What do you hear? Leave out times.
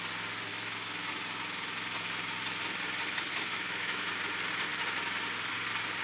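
Honda rear-tine tiller's small gasoline engine running steadily under load as its tines churn through dry soil.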